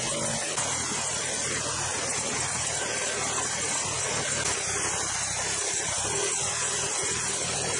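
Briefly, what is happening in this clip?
Scattered clicks and knocks of hands handling a small gasoline engine water pump.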